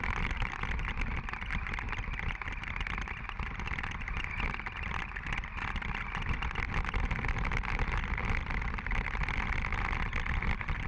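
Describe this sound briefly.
Radio-controlled car driving across snow: a steady high whine from its motor and drivetrain, over the noise of its tyres churning through the snow, with frequent small knocks as the chassis bounces over the ruts.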